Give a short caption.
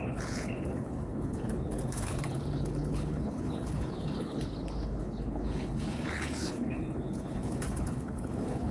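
Outdoor ambience.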